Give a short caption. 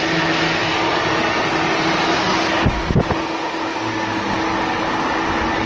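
Hand-held hair dryer blowing steadily during a straightening blow-dry with a round brush.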